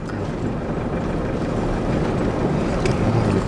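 Steady engine and tyre rumble heard inside a car moving along an unpaved dirt road.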